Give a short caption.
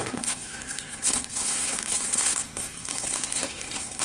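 A bubble mailer crinkling and tearing as it is cut and pulled open by hand, in a string of short crackles.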